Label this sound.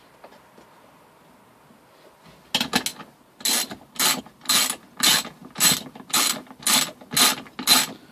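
ratchet wrench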